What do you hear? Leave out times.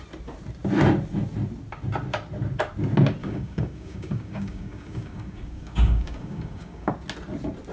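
Irregular handling noise from unpacking a label printer and its power adapter: scattered clicks and light rattles, with several louder knocks as parts are set down on a desk.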